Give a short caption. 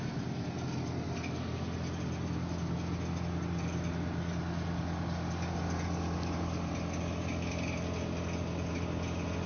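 Atlas Copco SF6 FF oil-free scroll air compressor running with a steady hum and hiss.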